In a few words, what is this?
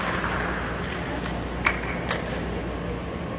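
applause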